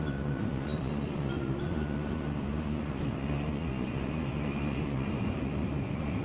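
Shinkansen bullet train running at speed, heard from inside the passenger cabin: a steady, dense rumble, with faint thin whistling tones that come and go.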